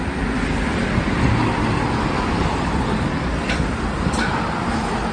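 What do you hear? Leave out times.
Steady low outdoor rumble of urban background noise.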